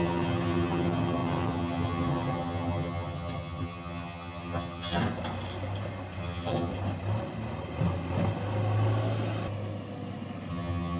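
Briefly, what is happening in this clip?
JCB 3DX backhoe loader's diesel engine running, its pitch rising and falling as the machine works and drives.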